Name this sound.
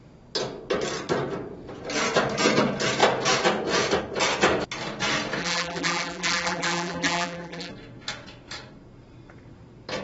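ratchet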